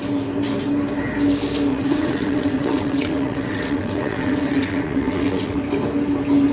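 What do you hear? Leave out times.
Fingers kneading and mixing red spinach fry into rice on a plate: wet squishing with many small irregular clicks, over a steady low hum.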